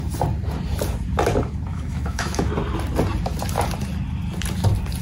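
Scattered light clicks and taps of plastic dolls and toy pieces being handled and set down, over a steady low hum.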